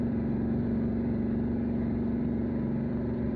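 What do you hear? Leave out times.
Boat engine running steadily, a loud low drone that does not change pitch.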